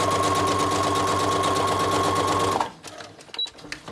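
Brother electric sewing machine stitching through layered paper journal pages at a steady, rapid pace, then stopping abruptly just under three seconds in. A few light clicks and paper handling follow.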